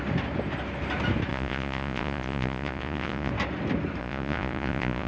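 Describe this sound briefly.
Wind and road noise while riding in the open cargo bed of a moving truck.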